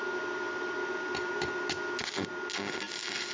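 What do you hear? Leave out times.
Stick (arc) welding electrode on a steel plate: a few sharp taps as the rod is struck against the plate.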